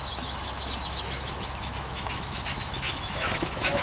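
A small bird sings a quick run of high chirps in the first second or so. About three seconds in, a Rottweiler starts panting quickly and rhythmically, growing louder toward the end.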